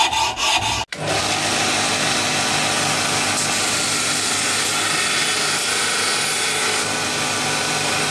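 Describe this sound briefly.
Steel cleaver blade hand-sanded with abrasive cloth in quick back-and-forth strokes.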